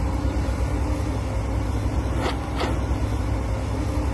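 Wind buffeting the microphone in a steady low rumble, with a faint steady hum under it. Two brief sharp clicks a third of a second apart just past the middle.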